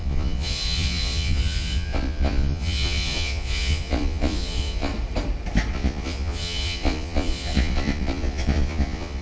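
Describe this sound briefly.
Sotetsu 21000 series electric train running past, its wheels clicking over the rail joints in a steady clatter over a low rumble, with high wheel squeal coming and going.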